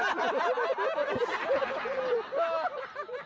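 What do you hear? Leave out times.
Men chuckling with low, overlapping chatter.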